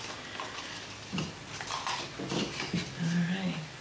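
Soft rustling and crinkling of a newspaper strip being handled and dipped into paper mache paste, with a few faint clicks about two seconds in. A quiet wordless murmur and a short held hum near the end.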